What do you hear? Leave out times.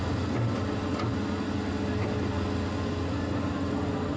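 Hitachi Zaxis 210-5G hydraulic excavator's diesel engine running steadily under load as the machine digs in mud.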